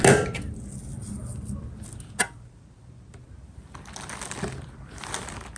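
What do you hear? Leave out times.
A metal spoon knocks sharply on the rim of an aluminium bowl, ringing briefly.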